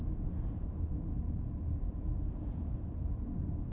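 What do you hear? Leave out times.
Steady road noise inside a moving car: engine and tyres rumbling low at cruising speed on the road.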